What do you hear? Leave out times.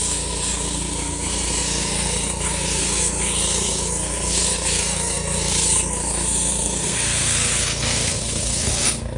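Siphon-cup compressed-air spray gun hissing steadily as it sprays primer.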